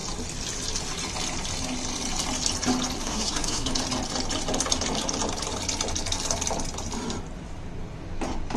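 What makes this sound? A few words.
pouring food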